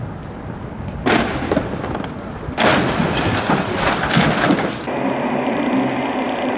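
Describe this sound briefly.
Several sharp knocks and thuds over faint background noise.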